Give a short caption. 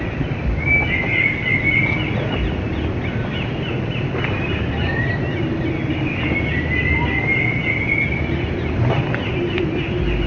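Outdoor forest ambience: birds chirping in short, repeated phrases throughout, over a steady background hiss with occasional low rumbles.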